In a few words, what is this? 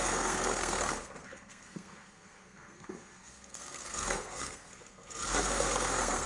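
sewing machine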